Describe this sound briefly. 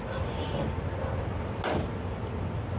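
A few sharp knocks and clicks over a steady low rumble.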